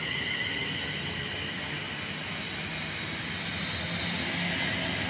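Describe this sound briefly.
Class 350 Desiro electric multiple unit running past along the platform.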